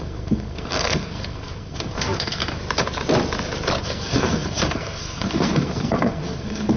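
Small scissors snipping and the old leather-and-paper binding of a 17th-century book being cut and torn away from its spine. It comes as a string of short, irregular rips and crackles, starting about half a second in.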